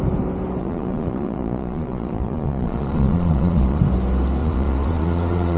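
Car driving along a street, its engine hum and road noise picked up by a roof-mounted camera; the hum deepens for a couple of seconds midway, and wind buffets the microphone near the end.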